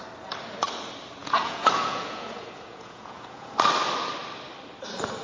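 Badminton rally: sharp racket strikes on the shuttlecock and footwork on the court, a hit every second or so, the loudest near two and four seconds in, echoing in a large sports hall.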